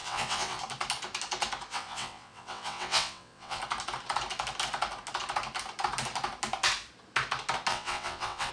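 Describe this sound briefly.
Typing on a Skydigital NKEYBOARD Mechanic LED mechanical keyboard with Cherry MX Silent Red (low-noise linear) switches: a fast patter of keystrokes.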